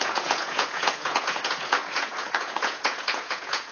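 Applause from a small group of people, many quick overlapping claps that die away near the end.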